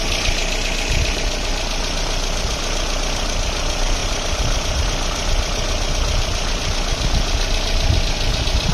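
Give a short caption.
Mercedes-Benz M102 2.0-litre eight-valve four-cylinder engine running steadily at idle on a test stand, fuel-injected by a homemade ECU in place of its original carburettor, exhausting through a bare downpipe.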